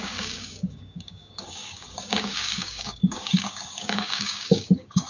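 A hand mixing and kneading cooked rice with chopped onion and coriander leaves in a stainless steel bowl: an uneven run of rustling, squishing strokes with a few soft knocks against the bowl.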